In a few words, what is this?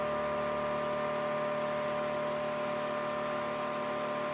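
3D printer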